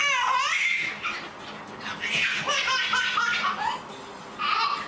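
A baby laughing in three bouts of giggles, with quick stepped 'ha-ha' notes in the middle bout.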